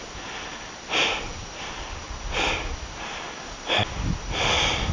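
A hill walker breathing hard while climbing, one heavy breath about every second and a half. A sharp knock comes about four seconds in, followed by low wind rumble on the microphone.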